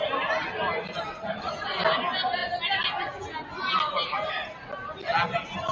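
Indistinct chatter of several people talking at once in a gymnasium, louder from the start.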